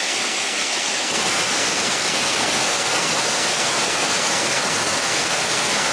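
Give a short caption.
Creek water rippling over rocks.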